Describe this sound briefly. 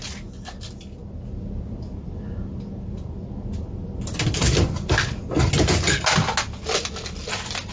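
Dillon Square Deal reloading press being cycled by hand.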